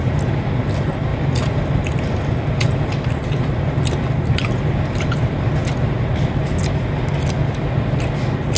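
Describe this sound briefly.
Someone eating fried rice: a metal spoon and fork clicking and scraping in a styrofoam food container, and chewing, over a steady low hum.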